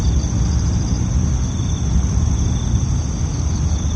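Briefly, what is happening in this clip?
Night chorus of crickets and other insects.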